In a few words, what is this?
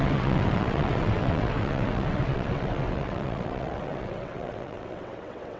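noise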